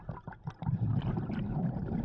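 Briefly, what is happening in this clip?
Scuba diver breathing through a regulator underwater.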